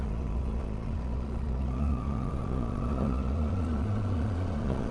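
Triumph Tiger's three-cylinder engine running steadily at low road speed under light throttle, with wind noise over the handlebar-mounted camera. The engine note shifts slightly about two seconds in.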